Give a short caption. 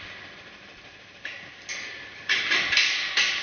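Intermittent clanks, rattles and scrapes of chores at a wire dog kennel: metal kennel panels, the gate and a plastic bucket being handled, in separate bursts with quieter gaps between.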